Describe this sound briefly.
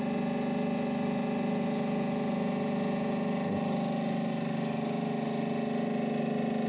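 Hydraulic pump of an ELE International ADR Touch concrete compression testing machine running steadily as it loads a 15 cm concrete cube gradually, not by impact, its hum growing slowly louder as the load builds.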